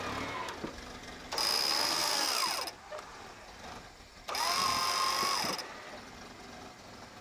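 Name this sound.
winch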